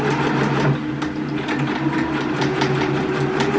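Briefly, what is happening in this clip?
Electric domestic sewing machine running steadily, its motor hum laced with the needle's rapid, even ticking as it stitches satin fabric.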